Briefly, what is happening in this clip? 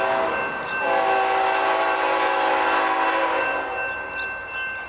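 Horn of Norfolk Southern ET44AC locomotive 3600 sounding from a distance as the train approaches. It sounds a chord of several notes.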